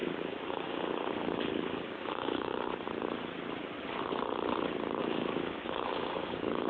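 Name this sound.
cat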